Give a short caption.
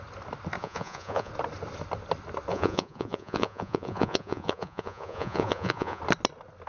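A sit-on-top fishing kayak being dragged out of the water up a grooved concrete boat ramp, its hull scraping and knocking rapidly and irregularly over the ridges.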